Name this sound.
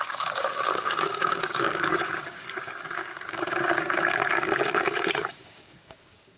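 water pouring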